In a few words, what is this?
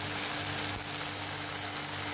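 frying eggs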